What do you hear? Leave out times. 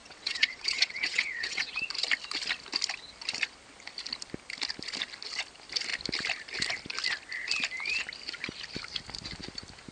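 Saint Bernard lapping water from a stainless steel bowl.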